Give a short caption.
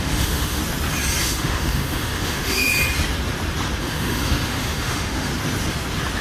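Freight train of railway tank cars rolling past: steady noise of steel wheels on the rails.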